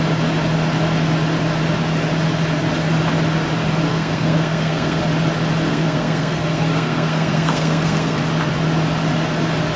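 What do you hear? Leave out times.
Steady low hum with a fan-like hiss from workshop equipment. A handful of sharp clicks and taps from small tools and parts handled on the bench break through it.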